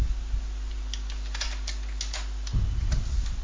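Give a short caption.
Typing on a computer keyboard: irregular key clicks.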